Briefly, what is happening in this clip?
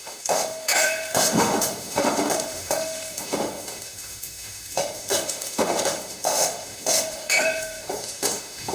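Cashews and raisins frying in ghee in a metal pot with a faint sizzle, while a steel spoon stirs them, scraping and clinking against the pot again and again with short metallic rings.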